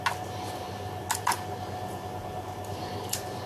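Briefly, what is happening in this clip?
Sharp little plastic clicks and snaps, about seven spread irregularly, from handling a GoPro Hero 7 Black action camera at its battery door.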